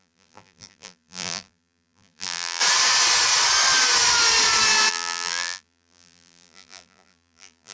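Hand-held electric drill boring into wood for about three seconds, starting and stopping abruptly, its motor pitch wavering a little under load. Light clicks and taps from handling tools and sheet metal come before and after it.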